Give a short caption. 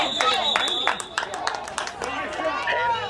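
Children's voices shouting and calling out across a sports field.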